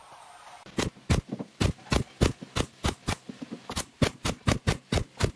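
Nail gun firing nails through a round wooden frame into the board set inside it, about twenty sharp shots at roughly three a second, starting about half a second in.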